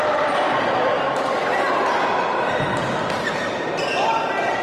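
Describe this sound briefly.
Busy badminton hall: chatter of many players' voices, with frequent sharp, irregular racket hits on shuttlecocks from the courts around, all echoing in the large hall.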